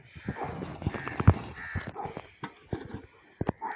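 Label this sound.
bird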